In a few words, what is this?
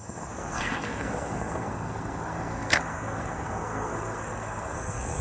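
insects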